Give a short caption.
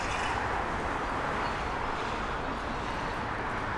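City street ambience.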